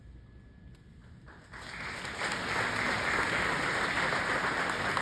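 Audience applauding: a crowd's clapping breaks out about one and a half seconds in and holds steady.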